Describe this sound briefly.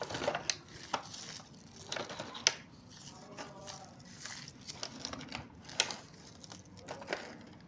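Thin clear plastic clamshell box and cellophane-wrapped hard candies being handled: irregular crinkling with scattered sharp plastic clicks.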